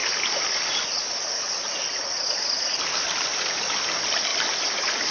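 Steady outdoor insect chorus: several high-pitched shrill drones held without a break, over an even background hiss, with a few short falling chirps in the second half.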